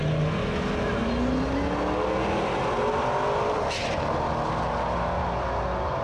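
Two drag cars launching off the line and accelerating hard down the strip. Their engine notes climb steadily in pitch and drop back at gear changes.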